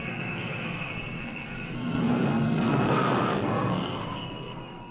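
Jet aircraft engines whining steadily. About two seconds in, the noise swells for a couple of seconds with a falling pitch, as a jet passes close, then fades.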